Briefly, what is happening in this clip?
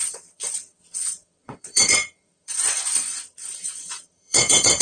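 A measuring spoon clinks and knocks against a bowl while a plastic bag rustles, as flour is spooned into the sauce. The clinks come in scattered bursts.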